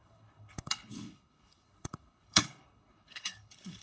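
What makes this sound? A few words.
cutlery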